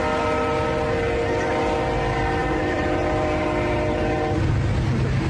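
Train horn sounding one long blast of several notes at once, lasting about four and a half seconds, over the steady low rumble of a passing freight train.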